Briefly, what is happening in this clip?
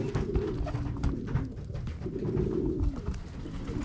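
A flock of domestic pigeons cooing, many low, rolling coos overlapping and repeating.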